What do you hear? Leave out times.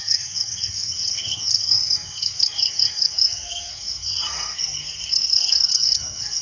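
Field insects, crickets among them, trilling steadily at a high pitch.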